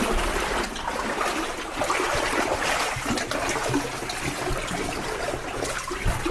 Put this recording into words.
We are exploring a flooded underground mine. In first, we cross a tunnel with few water (0:00 to 19:00 mn) and after we are going deep to the end of the mine with boats. It's a completely unknown place. The end is swimming in a deep cold 4 meters deep water, a quite dangerous activity. Because of harsh conditions, the recorder stopped recording. So unfortunately it's an incomplete recording.